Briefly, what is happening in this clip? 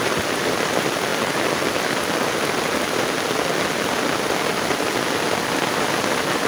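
Heavy rain pouring steadily onto open water and flooded fields, a dense even patter of drops that does not let up.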